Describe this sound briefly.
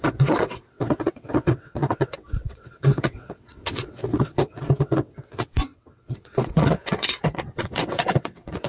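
Pliers and a claw hammer working old metal hardware off a wooden drawer: a run of irregular metallic clicks, clinks and scrapes, with knocks on the wood.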